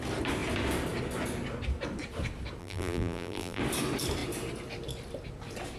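Four-week-old golden retriever puppy panting in noisy breaths, with short scuffling and rustling as the puppies move on the blanket.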